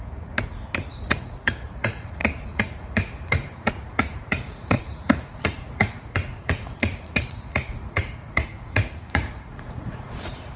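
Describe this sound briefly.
Short-handled carving tool chopping into a wooden bowl blank on a chopping stump.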